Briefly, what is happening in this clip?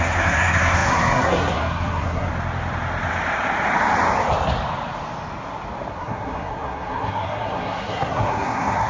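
Road traffic: cars passing one after another, each swelling and fading.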